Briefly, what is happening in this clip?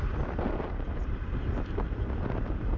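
Riding noise from a Kaabo Mantis Pro electric scooter at speed.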